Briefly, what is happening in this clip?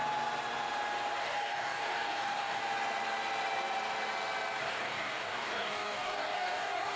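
Electric motorcycle motor and drivetrain whining on a roller dyno.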